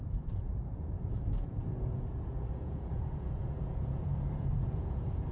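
Inside a moving car: a steady low rumble of road and engine noise, with a faint hum coming in about three and a half seconds in.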